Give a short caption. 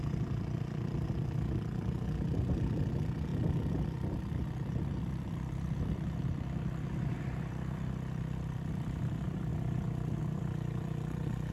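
Motorbike engine running steadily at a low, even pace, a constant loud exhaust hum; the motorbike is one that needs a new muffler.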